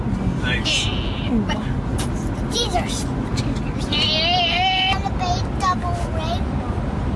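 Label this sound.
child singing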